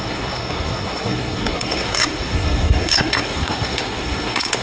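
A string of small, sharp metallic clicks from the Marlin 336 lever-action rifle's action as it is handled and readied to fire, most of them in the second half along with a soft low thump.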